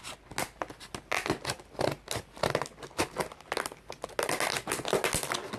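Stiff clear plastic blister packaging of a Greenlight diecast car being handled and worked open, crinkling and crackling in a rapid, irregular run of snaps.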